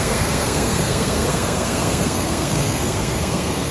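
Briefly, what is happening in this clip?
Waterfall pouring into a pool and a rocky creek rushing over stones.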